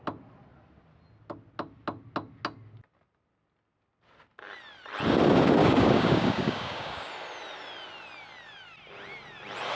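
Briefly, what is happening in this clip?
Two quick runs of five sharp, ringing metal taps: a punch is being struck to mark a steel hub spindle. After a short gap, an electric drill starts and runs loud and steady, boring a 2 mm hole through the rear axle nut and spindle for a locking pin. The drill eases off.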